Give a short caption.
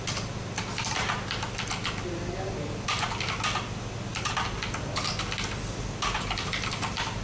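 Computer keyboard typing in quick bursts of keystrokes with short pauses between them, over a steady low hum.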